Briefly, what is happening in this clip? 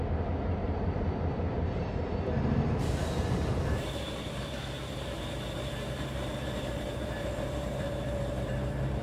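Freight train rolling past with a steady rumble of wheels and cars.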